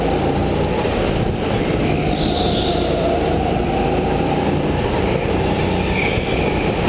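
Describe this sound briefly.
Go-kart driven hard around an indoor track, its motor whine rising and falling in pitch as it speeds up and slows for the corners.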